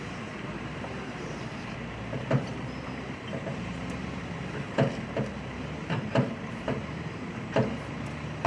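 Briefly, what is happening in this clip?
Komatsu WA320 wheel loader's diesel engine running steadily as it works a pile of garbage debris.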